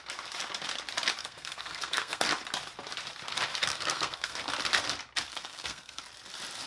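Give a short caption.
Clear plastic bag and brown paper wrapping crinkling as hands handle and unwrap them.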